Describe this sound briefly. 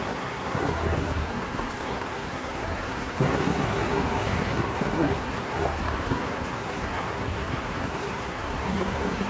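Heavy tropical rain pouring steadily onto a wet street and tin roofs.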